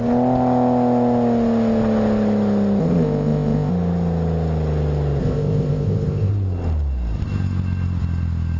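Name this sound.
car exhaust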